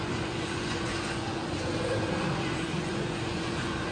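Steady room ambience of a crowded hall: a low murmur of spectators with a constant low hum underneath.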